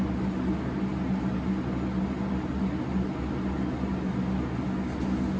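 Steady hum with an even hiss from an electric appliance or fan running.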